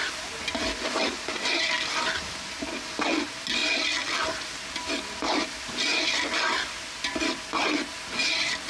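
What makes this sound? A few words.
stirring pot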